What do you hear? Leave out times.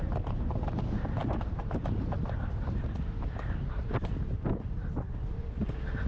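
Horse cantering cross-country, its hoofbeats thudding on a dirt and grass track, with wind rushing over a helmet-mounted microphone.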